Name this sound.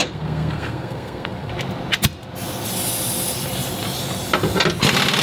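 impact wrench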